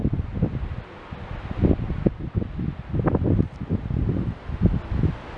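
Wind buffeting the camera microphone in irregular low gusts.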